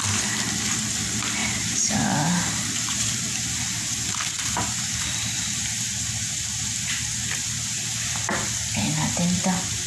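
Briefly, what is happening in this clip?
Large kitchen knife shredding cabbage on a plastic cutting board, each stroke a crisp cut and tap on the board.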